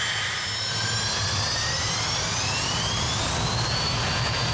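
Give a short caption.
Jet airliner's engines running with a steady whine over a rumble.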